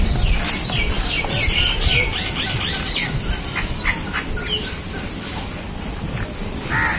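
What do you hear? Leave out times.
Birds chirping.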